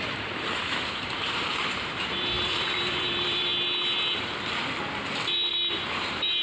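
A vehicle horn honks: one long honk about two seconds in lasting about two seconds, then a short honk about five seconds in and a few quick honks near the end, over a steady rushing noise.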